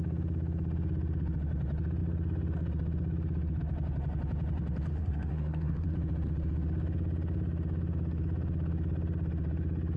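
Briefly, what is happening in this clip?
Yamaha Raptor 700R sport quad's single-cylinder four-stroke engine running at low, steady revs while the quad rolls slowly over a dirt track.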